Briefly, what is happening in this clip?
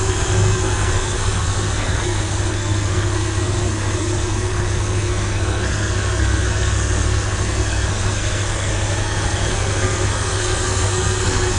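Heat gun running steadily, its fan motor whining at a constant pitch over a low steady hum, blowing hot air to dry a coat of sodium silicate on a thrown clay pot.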